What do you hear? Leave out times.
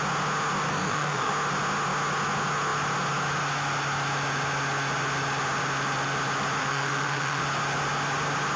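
Motorcycle engine running at a steady cruise under heavy wind rush on the microphone.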